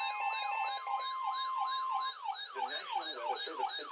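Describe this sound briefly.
Several NOAA weather radios sounding their alert alarms at once for a special marine warning.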